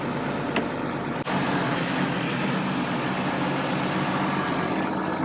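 Tractor engine running steadily, with a brief break about one and a half seconds in.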